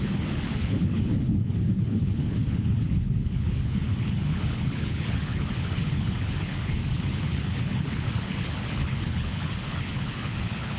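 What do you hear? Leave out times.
Heavy downpour in a thunderstorm: a dense, steady hiss of pouring rain with a low rumble under it, swelling slightly a few times.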